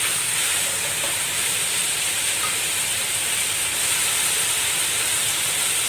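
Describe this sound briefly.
Chicken pieces sizzling steadily as they are sautéed in oil with spices in a pot, stirred with a wooden spatula that knocks lightly against the pan a few times.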